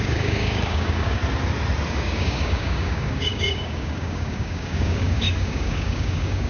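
Street traffic noise: a steady low rumble with a hiss over it. Short high-pitched beeps come twice about three and a half seconds in, and a quick run of them near the end.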